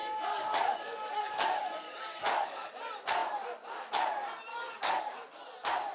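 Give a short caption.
A crowd of men doing matam, striking their bare chests with open palms in unison in a steady rhythm, with a short collective shout on each loud slap.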